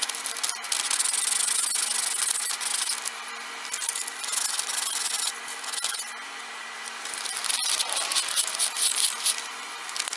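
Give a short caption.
Hand abrading of a wooden handle test piece set with brass pins: scratchy back-and-forth rubbing strokes, coming in three louder spells with short pauses between them.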